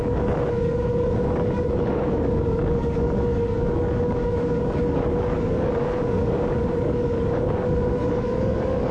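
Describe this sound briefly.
A 7-inch FPV quadcopter's motors and three-blade propellers in flight: a steady buzzing whine that dips and rises a little in pitch with throttle, over a low rushing noise.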